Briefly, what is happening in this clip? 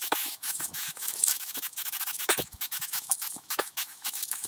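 Aerosol can of clear gloss polycrylic spraying in an even hiss.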